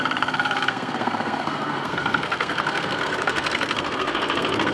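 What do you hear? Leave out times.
Two-wheel walking tractors' single-cylinder diesel engines chugging under load as they haul trailers of rice sacks through deep mud.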